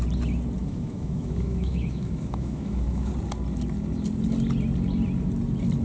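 Outdoor ambience by the water: a steady low rumble with a few faint clicks and rustles.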